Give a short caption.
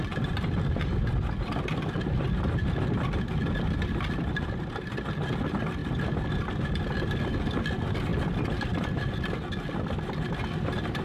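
Scale-model steam traction engine driving along a road: a steady, fast mechanical clatter from its running motion and straked steel wheels.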